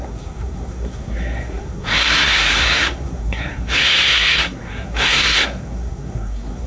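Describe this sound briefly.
Close-miked mukbang eating: soft chewing with small mouth clicks.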